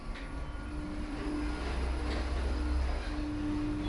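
OTIS Gen 2 lift car setting off and travelling: a low hum from the drive that swells about a second in and eases near the end, with a faint whine that comes and goes.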